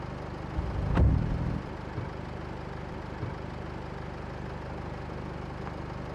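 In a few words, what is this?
car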